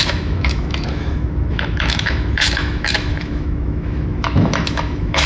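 Scattered clicks and light metallic taps, in short irregular clusters, from a hand tool snugging up the screws of the round derby cover on a Harley-Davidson Dyna's primary case.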